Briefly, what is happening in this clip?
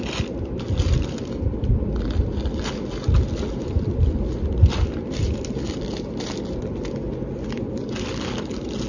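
Small packets of jewelry findings crinkling and rustling as they are handled and sorted, with many light clicks and taps, over a steady low background hum.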